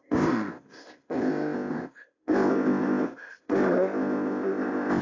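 A man blowing hard, straight into a phone's microphone: four long puffs of breath, each longer than the last, the final one about a second and a half, with a buzzing flutter of the lips in them.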